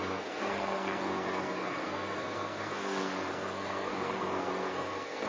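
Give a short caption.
Hoover Celebrity QS canister vacuum cleaner running steadily while vacuuming carpet.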